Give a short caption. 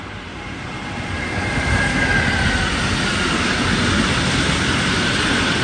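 Freight train of container and tank wagons passing close by.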